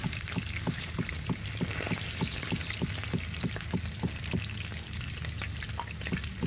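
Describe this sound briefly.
Catfish frying in hot oil in a wok: a steady sizzle with many small crackling spatters, and a wooden spatula stirring and scraping in the pan.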